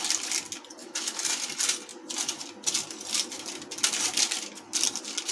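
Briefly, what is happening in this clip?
Greased butter paper rustling and crinkling as it is pressed and folded into the corners of an aluminium tin, in irregular crackles.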